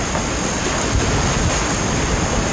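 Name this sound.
whitewater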